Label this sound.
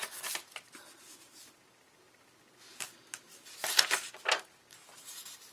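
paper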